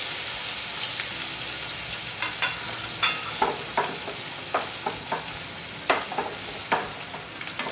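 Idli pieces deep-frying in hot oil in a kadai, a steady sizzle. From about two and a half seconds in, a slotted spoon stirs them and knocks against the pan several times with short sharp clicks.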